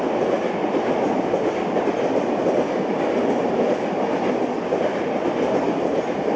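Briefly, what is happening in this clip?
WCAM-3 electric locomotive horn: a short blast.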